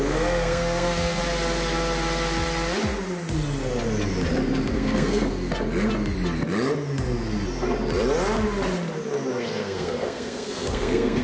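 Turbocharged drift car engine on a dyno, held at steady revs. It dips and climbs back to a steady hold, then is revved up and down in quick repeated blips for several seconds before settling again.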